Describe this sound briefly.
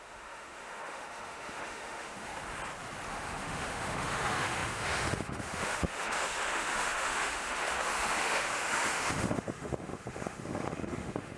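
Cross-country skis hissing over the snow as the skier glides along the track, mixed with wind on the microphone. The hiss grows steadily louder for most of the stretch.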